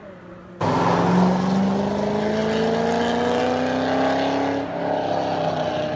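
A group of track-day sports cars, a Ferrari and a Nissan GT-R among them, accelerating hard together, several engine notes climbing steadily in pitch. A faint distant engine comes first, then a sudden jump in loudness about half a second in; the notes break about four seconds later and carry on at a steadier pitch.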